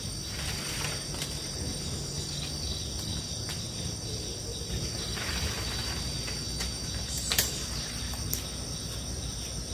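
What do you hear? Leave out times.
Steady, high-pitched drone of insects.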